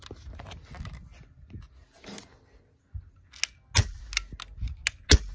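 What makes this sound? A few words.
airsoft gun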